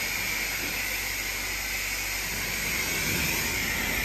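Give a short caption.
High-pressure water jet from a self-serve car wash spray wand, hissing steadily as it blasts pre-soak foam off a car's body panels and wheels.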